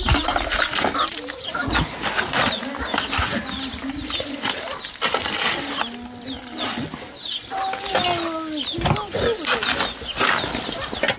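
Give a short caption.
Steel shovels scraping into stony, gravelly earth and tipping dirt and rocks into a metal wheelbarrow: a steady run of scrapes, knocks and clatters.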